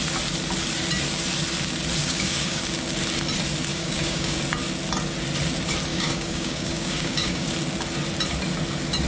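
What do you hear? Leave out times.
Julienned ginger and minced garlic sizzling in oil in a stainless steel frying pan, stirred with a slotted spatula that clicks and scrapes against the pan.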